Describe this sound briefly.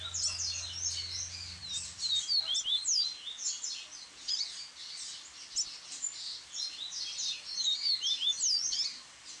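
Double-collared seedeater (coleiro) singing.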